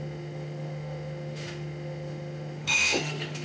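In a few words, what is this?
spoon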